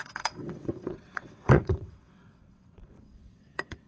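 Handling noise of a small M42-to-Canon EOS lens adapter and its plastic body cap: a run of light clicks and clinks, a louder knock just under two seconds in, and one more sharp click near the end.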